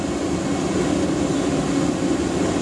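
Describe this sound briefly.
Wood fire in a small brick furnace burning hard under forced air from a jumping castle blower.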